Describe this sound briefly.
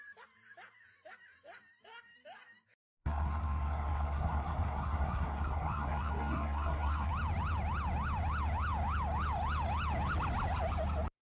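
A person laughing in short rising bursts.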